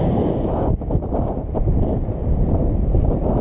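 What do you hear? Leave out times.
Wind rushing over a skydiver's helmet-camera microphone: a loud, unbroken rumble that swells and dips.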